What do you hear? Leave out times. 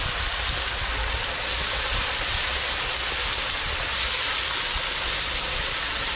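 Patwa fish deep-frying in very hot oil in a cast-iron karahi: a steady, even sizzle.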